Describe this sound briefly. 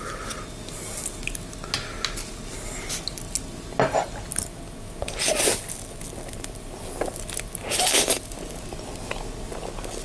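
Close-up eating sounds: chewing soft brazo de mercedes, a meringue roll with custard filling.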